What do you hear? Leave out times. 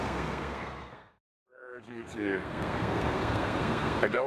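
A car engine pulling hard.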